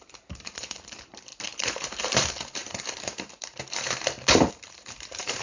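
Thin plastic wrapping crinkling and crackling as it is handled and pulled off a rolled canvas, with a couple of louder crackles partway through.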